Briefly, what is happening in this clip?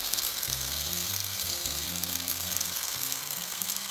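Batter-coated boneless chicken pieces deep-frying in hot refined oil in a pan.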